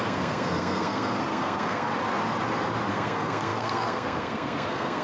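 Steady road-traffic noise from a city street, an even rush with no single vehicle standing out, with a few faint clicks about three and a half seconds in.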